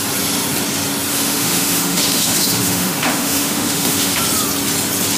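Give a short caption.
Water streaming from a hose-fed scrubbing brush as it is worked over a glass pool fence panel and the paving, a steady faint hiss with a few light clicks.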